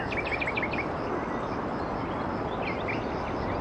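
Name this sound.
birds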